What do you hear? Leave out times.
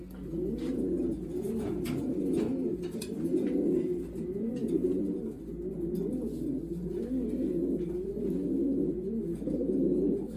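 A loft full of racing pigeons cooing, many overlapping coos with no break, with a faint click now and then.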